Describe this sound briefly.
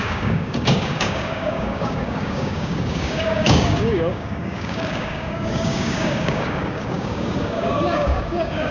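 Ice hockey play in an indoor rink: skate blades scraping the ice, sharp clacks of sticks and puck, and players' voices calling out.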